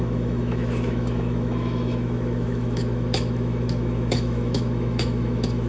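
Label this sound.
fork and pot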